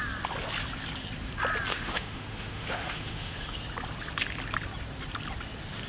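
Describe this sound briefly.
Footsteps swishing through wet grass and sloshing in shallow muddy water, in irregular separate strokes and splashes.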